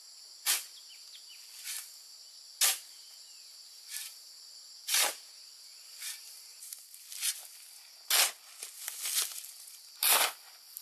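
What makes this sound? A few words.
knocking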